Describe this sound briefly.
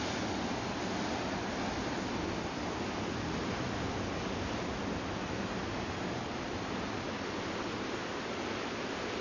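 Sea surf breaking and surging against rocks, a continuous rush that swells louder in waves.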